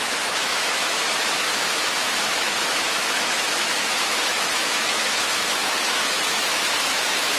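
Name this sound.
river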